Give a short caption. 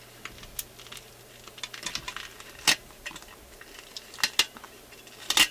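Irregular light metallic clicks and clinks, with some scraping, as a BSR turntable platter is worked loose from its spindle and lifted off.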